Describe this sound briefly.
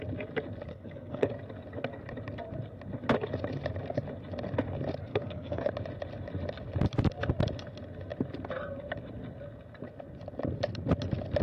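Mountain bike rolling slowly over a rough dirt forest trail.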